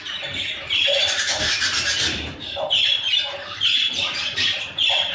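Baby budgerigars calling: a string of scratchy, chattering calls, roughly one a second.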